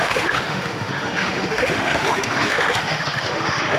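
Flowing flood water running and trickling, with many small drips and splashes as a wet cast net is hauled in by hand.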